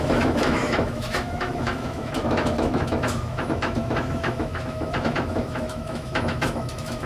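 1975 KONE inclined traction elevator running, with a steady hum and a whine under many irregular clicks and rattles.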